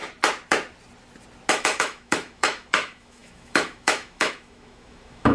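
Sharp taps on a hard plastic 3D-printed bath bomb mold packed with bath bomb mix, in quick runs of three or four, about fifteen in all.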